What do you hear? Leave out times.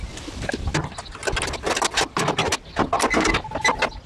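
Irregular clunks, knocks and rattles of a stripped-down front-loading washing machine being handled by hand, its drum and cabinet shifted about while it is being taken apart.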